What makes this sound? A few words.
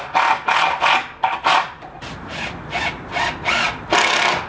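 power drill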